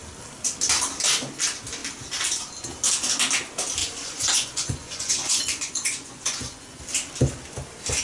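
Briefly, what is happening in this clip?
Hands rolling sticky date-paste candy balls in crushed nuts on a ceramic plate. The crumbs scrape and rustle against the plate in short, irregular strokes, with a couple of light knocks on the plate.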